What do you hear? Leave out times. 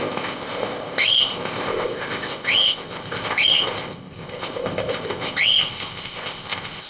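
A small caged songbird chirping.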